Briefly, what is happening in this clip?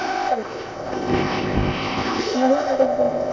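Brushless motors and propellers of a 5-inch FPV racing quadcopter (Cobra 2204 2300KV motors on 4S), heard from on board, whining at a steady high pitch.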